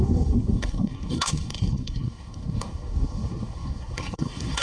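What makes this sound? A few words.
softball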